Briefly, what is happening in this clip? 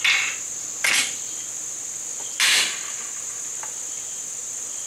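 Steady high-pitched insect chorus.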